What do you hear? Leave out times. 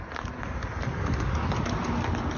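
Footsteps on a pavement strewn with fallen nuts and seed pods, which crunch and pop underfoot in a run of sharp cracks.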